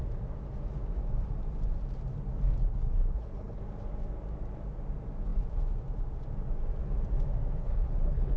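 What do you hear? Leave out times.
Cabin noise of a Mitsubishi L200 pickup on the move: its 2.5-litre DI-D four-cylinder turbodiesel running under a steady low road and tyre rumble.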